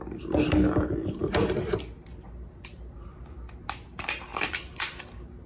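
Glock pistol being reassembled by hand, its slide fitted onto the polymer frame: a few loud clacks, then about two seconds later a quick run of sharp clicks.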